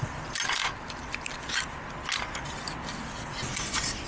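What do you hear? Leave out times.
Metal clinks, knocks and scrapes of a camping cook set (small pot, stove stand and brass spirit burner) being taken out of a cloth stuff sack and set out on the ground. The knocks come one after another in irregular bursts.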